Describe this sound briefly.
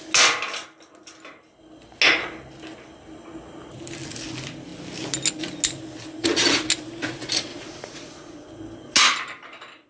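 Steel hinge parts clanking against a steel door frame: three sharp metal knocks.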